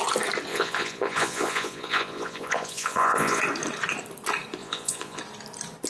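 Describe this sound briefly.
Ramyeon noodles being slurped and chewed.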